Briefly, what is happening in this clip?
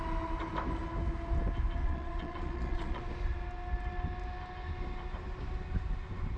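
Chikuho Electric Railway train pulling away: its traction motors whine, rising slowly in pitch and fading as it accelerates off.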